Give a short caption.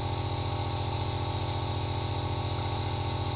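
Compressor nebulizer running steadily: a low motor hum under a high hiss of air and mist through the face mask.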